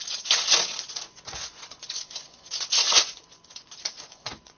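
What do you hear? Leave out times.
Foil trading-card pack wrappers crinkling and tearing as the packs are opened, with cards clicking and sliding against each other as they are handled.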